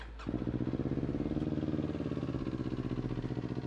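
Kawasaki Z400SE's 399 cc parallel-twin engine, breathing through a large aftermarket slip-on exhaust, starts about half a second in and settles into a steady idle. The exhaust note is one the dealer calls sweet.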